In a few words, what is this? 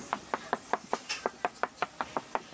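knocking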